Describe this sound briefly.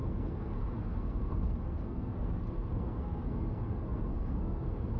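Steady road and engine noise of a car cruising at about 54 mph, heard inside the cabin, mostly a low rumble with no changes.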